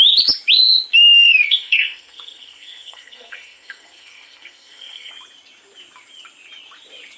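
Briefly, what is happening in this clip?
Oriental magpie-robin (kacer) singing.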